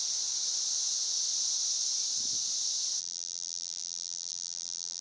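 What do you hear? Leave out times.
Chorus of 13-year periodical cicadas: a steady, high-pitched drone that holds at one level without a break.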